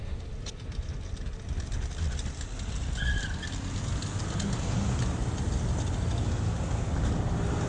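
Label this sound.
traffic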